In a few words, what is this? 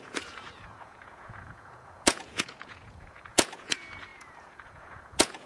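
rifle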